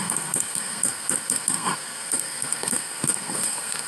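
Light, irregular clicking and tapping on computer input devices, a dozen or so faint clicks spread over the four seconds.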